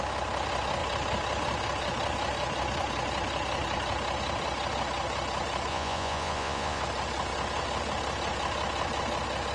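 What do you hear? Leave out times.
Gardner 6LX six-cylinder diesel engine running steadily at an even speed, its firing heard as a fast, continuous pulsing.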